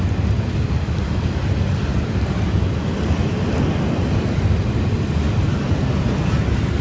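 Double-stack intermodal freight train rolling past, its container well cars making a steady low rumble of wheels on rail.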